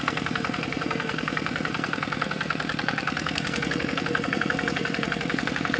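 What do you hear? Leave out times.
Two-wheel walking tractor's Kubota single-cylinder diesel engine running steadily with a fast, even chugging as it pulls a tiller through the mud of a flooded rice paddy.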